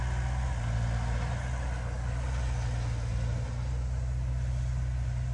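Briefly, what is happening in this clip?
Dump truck's diesel engine running steadily while the truck tips its load of rock and soil and lowers its bed.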